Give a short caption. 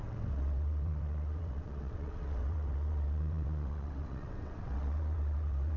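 Caterpillar C15 diesel of a Peterbilt 389 pulling away with a loaded container chassis and working up through the gears.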